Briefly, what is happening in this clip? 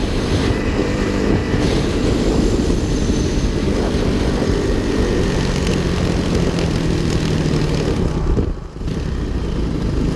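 2005 Suzuki RM-Z 450's single-cylinder four-stroke engine running under way, its revs rising and falling as the rider rolls on and off the throttle.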